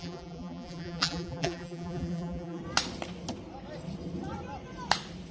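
Paintball markers firing: about five sharp pops at irregular spacing, the loudest near the end, over a low background murmur.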